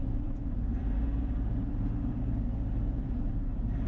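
Bobcat E42 mini excavator's diesel engine running steadily, heard from inside the operator's cab while the arm lifts and swings an uprooted cedar stump.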